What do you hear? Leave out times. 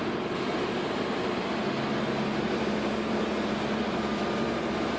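Single-engine propeller aircraft's engine and propeller running steadily, heard from inside the cockpit with rushing air noise, on the landing approach.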